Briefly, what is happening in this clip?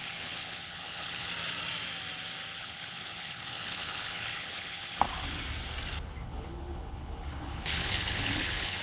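Angle grinder with a thin cut-off disc running and cutting into the metal frame of a seat belt retractor, its motor pitch sagging and recovering as the disc bites.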